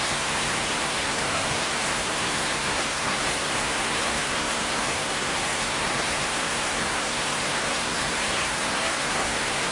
Centennial Fountain inside the Waterfall - A Cente41.88N-87.61W.waterfall
Recorded on Zoom H4N. Listening to the central waterfall inside the fountain.
IL, USA, 14 June 2017, ~19:00